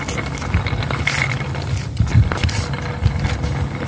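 Wooden pull-along toy train dragged over a concrete sidewalk, its wooden wheels and body rattling and clicking irregularly.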